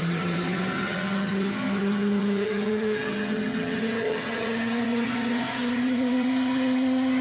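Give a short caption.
2008 Yamaha R1's inline-four engine running through an Akrapovic exhaust while driving a dyno roller.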